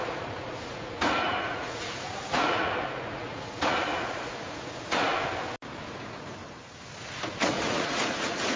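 Metal struck with a hammer: four ringing blows a little over a second apart. Then, after a sudden cut, a busier run of quick metallic knocks and clatter.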